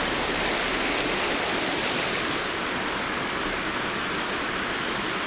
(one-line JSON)
{"date": "2011-07-11 16:07:00", "description": "The border river Our here recorded under a bridge on a warm summer evening.\nUntereisenbach, Our\nDer Grenzfluss Our hier aufgenommen unter einer Brücke an einem warmen Sommerabend.\nUntereisenbach, Our\nLa rivière frontalière Our enregistrée ici sous un pont, un chaud soir d’hiver.\nProject - Klangraum Our - topographic field recordings, sound objects and social ambiences", "latitude": "50.00", "longitude": "6.15", "timezone": "Europe/Berlin"}